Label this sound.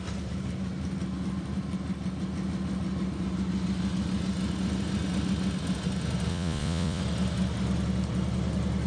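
motorcycle engine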